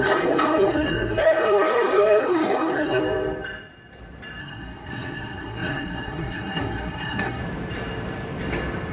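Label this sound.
train horn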